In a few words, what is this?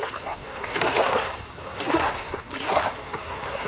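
lake waves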